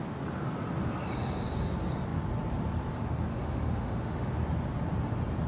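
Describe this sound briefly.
Steady low rumble of outdoor background noise.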